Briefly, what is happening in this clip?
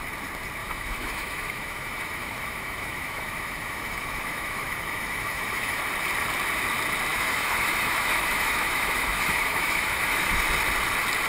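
Rushing water of river rapids around a kayak.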